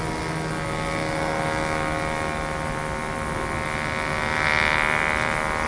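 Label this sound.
model airplane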